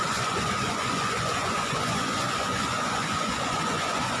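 A swollen, muddy river in flood rushing past in a steady, even wash of water noise. A thin, steady high tone sits over it.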